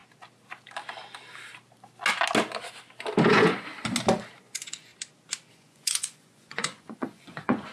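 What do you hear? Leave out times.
Irregular clicks and clatters of small metal screwdriver bits and hand tools being picked through and handled.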